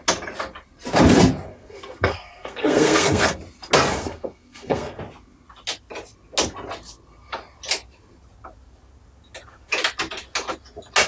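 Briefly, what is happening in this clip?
Wooden flip-top workbench being turned over to bring a mitre saw up.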